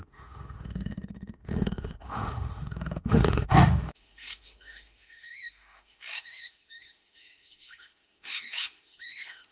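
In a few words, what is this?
wild animals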